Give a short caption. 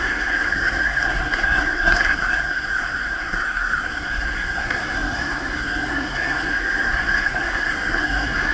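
BMW R1150RT's flat-twin engine running steadily as the motorcycle rides a rough gravel track, heard through the onboard camera with a low rumble from the road surface.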